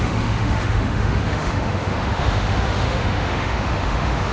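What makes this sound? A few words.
jet aircraft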